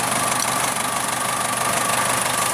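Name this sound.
diesel engine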